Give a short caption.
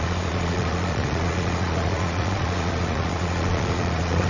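Hydraulic car baler running with a steady, loud machine drone while its press crushes a scrap car shell.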